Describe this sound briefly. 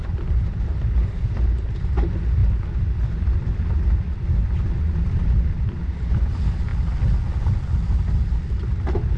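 Steady low rumble of wind on a bicycle-mounted camera's microphone, mixed with the rolling noise of 40 mm gravel tyres on the road while riding, with a few faint knocks.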